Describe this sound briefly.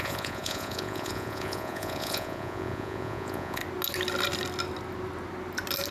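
A metal spoon stirring liquid with jelly strips and basil seeds in a bowl: irregular clinks of the spoon against the bowl amid light sloshing, over a steady background hum.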